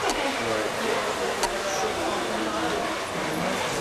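Indistinct voices talking quietly, softer than nearby speech and not clear enough to make out words, with a short click at the very start.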